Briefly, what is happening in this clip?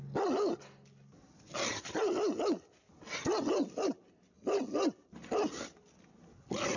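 Large junkyard dog behind a wire fence barking aggressively and repeatedly, about twenty loud barks often coming in quick pairs with short pauses between: a show of territorial, dominant aggression toward a disliked person.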